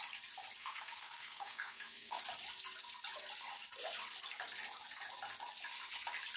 Sound effects > Natural elements and explosions
26 sec of water running
liquid, splash, water